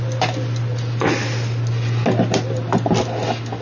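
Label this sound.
clock movement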